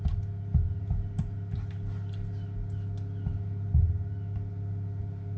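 A spatula tapping and scraping lightly in a nonstick wok as butter melts, a handful of soft taps with the sharpest about four seconds in. A steady low electrical hum runs underneath.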